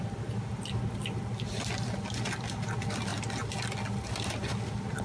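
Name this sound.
clicks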